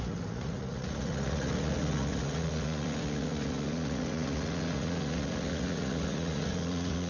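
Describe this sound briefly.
Pitts S-1S aerobatic biplane's engine and propeller running steadily as the plane flies a low approach along the runway.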